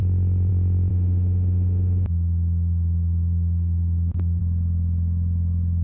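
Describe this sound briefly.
Mitsubishi Lancer Evolution VIII's turbocharged 4G63T four-cylinder idling steadily, kept running by the turbo timer's cool-down countdown.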